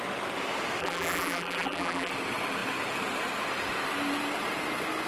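Radio-controlled scale truck's simulated diesel engine sound, its note stepping up and down in pitch with the throttle, over the steady din of a busy exhibition hall.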